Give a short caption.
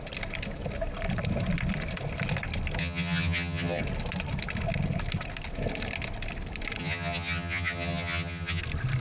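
Sea water heard underwater: a constant, irregular crackle of many small clicks over low, muffled surges of moving water.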